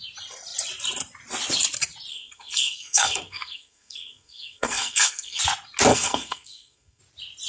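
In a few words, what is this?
handling noise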